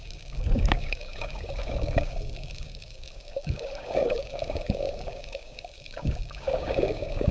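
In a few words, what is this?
water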